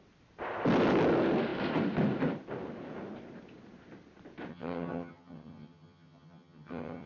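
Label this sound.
explosion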